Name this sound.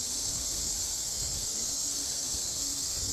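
cicada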